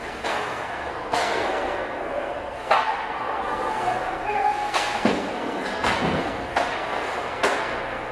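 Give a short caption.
Amateur ice hockey play in an indoor rink: irregular sharp clacks of sticks and puck over the scrape of skates on ice, with players calling out, all echoing in the hall.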